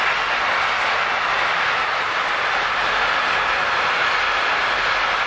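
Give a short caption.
Container freight train rolling past: a steady rolling noise of wagon wheels on the track that holds level throughout.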